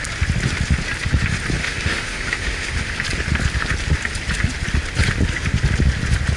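Footfalls of a runner carrying the camera, jolting it at each stride: low thumps about three a second over a steady hiss.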